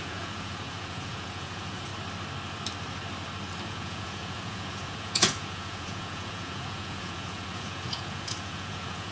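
Steady room hum with a few light clicks and taps from handling small laptop parts and tools on a desk, the clearest about five seconds in.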